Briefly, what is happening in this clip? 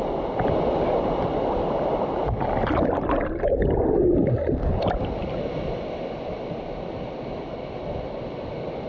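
Steady rush of falling and running water from a waterfall and its pools.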